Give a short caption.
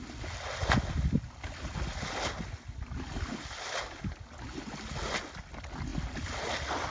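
Wind rumbling on the microphone, with repeated short splashes and swishes from wading and groping by hand in a muddy rice-field ditch and its wet grass.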